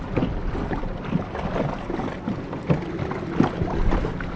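A small boat moving through harbour water: irregular splashing and slapping of water against the hull over a low steady hum.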